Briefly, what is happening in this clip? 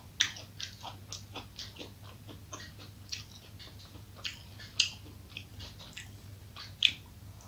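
Close-miked chewing and crunching of fried Bengali food, fried brinjal and cauliflower pakora, eaten by hand.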